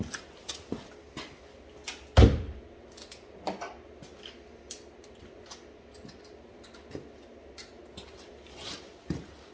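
Scattered light clicks and taps, with one louder thump about two and a half seconds in.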